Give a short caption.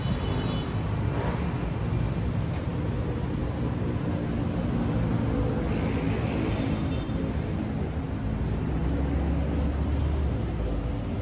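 Busy road traffic: the steady engine and tyre noise of cars and buses passing, with brief high squeaks now and then.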